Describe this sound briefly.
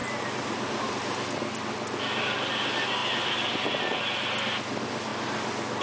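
A boat's engine running steadily under way, with the wake rushing and splashing behind the hull and wind on the microphone. A higher hiss comes and goes a few times.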